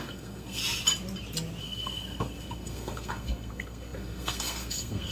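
Spoon and fork scraping and clinking against a plate of rice and meat as someone eats, in a few short, light scrapes and taps.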